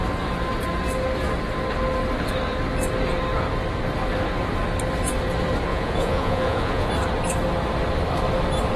Walking at the station, Walk towards the station exit, Footsteps, The train leaves the station
Dajia District, Taichung City, Taiwan, 19 January 2017, 10:47